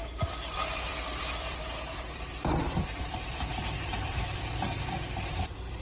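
Food sizzling as it fries in a pan, with a sharp knock about two and a half seconds in and a few lighter clicks from utensils.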